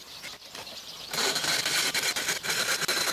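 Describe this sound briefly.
Scattered knocks and clicks of hand work on an old wooden bench's slats.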